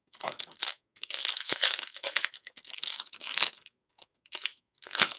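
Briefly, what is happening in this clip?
Plastic wrapping being torn off a box of trading cards and crumpled in the hands.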